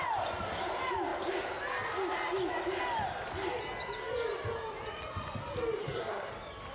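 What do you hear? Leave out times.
Basketball game sound on a hardwood court with no commentary: sneakers squeaking, the ball being dribbled, and crowd murmur in the arena.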